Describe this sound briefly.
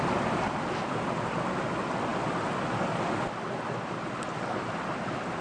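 Small woodland stream running with a steady rush of water.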